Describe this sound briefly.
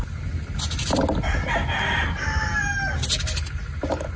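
A rooster crowing.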